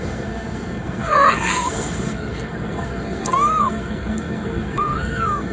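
Domestic cat making three small, high squeaky calls as it wakes: a louder chirp about a second in, then two shorter squeaks that rise and fall in pitch, the last running into a yawn.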